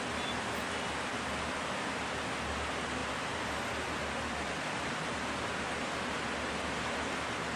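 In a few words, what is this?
noise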